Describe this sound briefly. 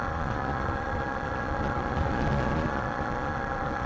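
Multirotor drone's electric motors and propellers whining steadily, several pitches together that drift slightly up and down as it flies.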